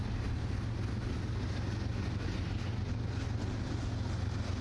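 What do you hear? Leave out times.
Freight train passing close by: a Canadian Pacific diesel locomotive's engine running with a steady low tone over the rumble of freight cars rolling on the rails.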